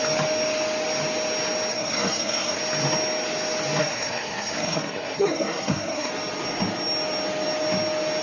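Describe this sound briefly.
Bagless cyclonic canister vacuum cleaner running steadily, a constant whine over its rushing suction hiss, with occasional light knocks and bumps.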